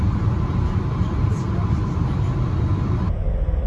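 Railway station platform ambience: a steady low rumble with a haze of noise and faint passenger voices. The background shifts abruptly a little past three seconds in.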